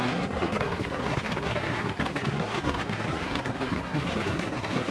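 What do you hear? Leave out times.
Steady rushing wind and road noise from a vehicle travelling at freeway speed, with wind buffeting the microphone.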